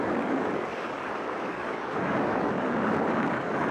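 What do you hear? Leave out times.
Wind rushing over the microphone of a moving scooter.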